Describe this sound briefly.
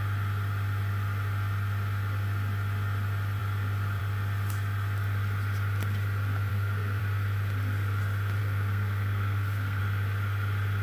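Refrigerator running with a steady low hum and a fainter higher whir above it, unchanging throughout.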